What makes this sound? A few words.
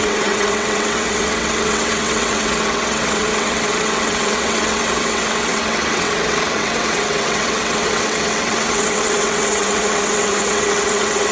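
belt grinder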